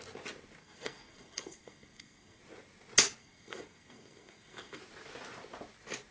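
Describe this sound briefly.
Flecktarn fabric bag handled on a wooden table: the cloth rustles and scrapes, with scattered sharp clicks and knocks from its strap buckles and flap.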